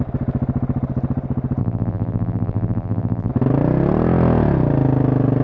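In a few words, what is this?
motorcycle engine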